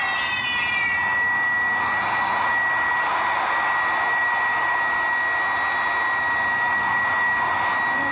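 Handheld hair dryer blowing steadily on a wet cat's fur, a constant rush of air with a steady high whine.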